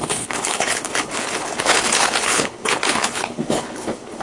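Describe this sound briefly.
Paper takeout bag rustling and crinkling as it is opened and rummaged through.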